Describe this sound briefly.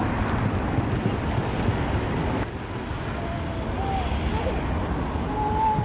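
Road traffic running past, a steady rush with a low rumble.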